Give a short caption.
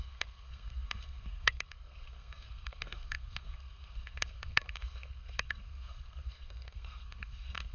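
Storm wind buffeting the microphone as a steady low rumble.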